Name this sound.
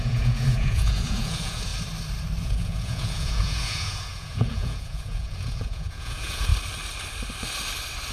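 snowboard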